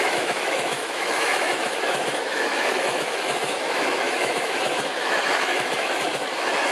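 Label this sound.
passenger train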